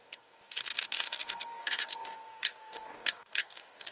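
Steel wrenches clinking and clicking as they are handled, set down on the saw table and tried on the blade nut of a radial arm saw. The clicks are sharp and irregular.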